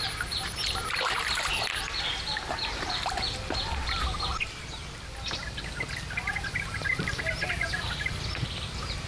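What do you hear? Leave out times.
Water splashing and sloshing around a person wading in a pond and lifting rocks out of it, in irregular bursts, with birds calling in the background.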